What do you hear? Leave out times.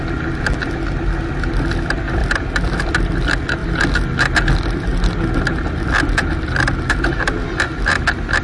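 Motorboat running at towing speed: a steady engine drone with water rushing past the hull and frequent short knocks and buffets.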